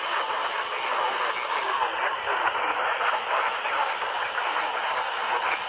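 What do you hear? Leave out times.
Radio audio playing through a small speaker: a thin, hissy broadcast sound with static, cut off below and above the voice range.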